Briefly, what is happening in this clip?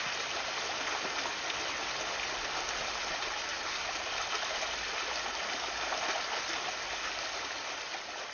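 Steady rushing of a waterfall.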